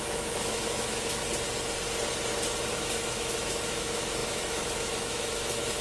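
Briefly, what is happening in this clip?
Automatic filter-bag sewing line running steadily, its industrial sewing heads stitching the seam of a felt filter-bag tube as it feeds through.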